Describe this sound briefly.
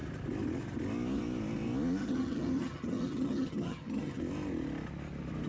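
Yamaha YZ125X two-stroke dirt bike engine running and revving up and down on the trail.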